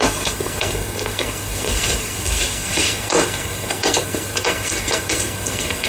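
Furniture cam locks being twisted tight with a small screwdriver: a string of irregular light clicks, the sharpest about three seconds in.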